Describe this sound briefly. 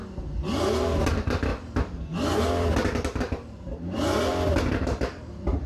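Pagani Huayra BC's twin-turbo AMG V12 revved hard while standing still.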